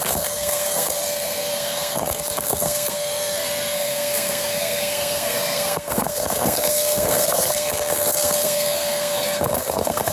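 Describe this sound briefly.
Vacmaster vacuum running with a steady whine at its open hose nozzle, under dense, irregular crackling and clicking as dry dirt and debris crunch and rattle.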